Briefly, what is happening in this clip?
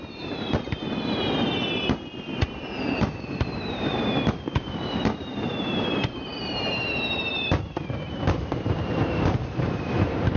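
Fireworks display.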